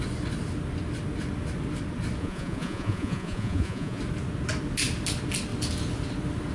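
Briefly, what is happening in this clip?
Light clicks and knocks of a toilet fill valve's mounting nut being unscrewed from under the tank.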